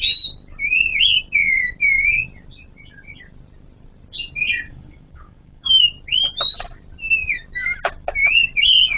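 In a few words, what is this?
laughingthrush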